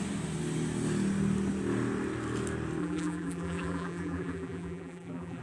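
Steady engine hum of a motor vehicle, growing louder to a peak about a second in and then slowly fading. A single sharp click sounds just at the start.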